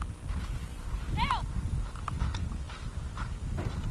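Polo ponies galloping on grass turf, their hooves drumming irregularly over a low rumble, with one brief high-pitched call about one and a half seconds in.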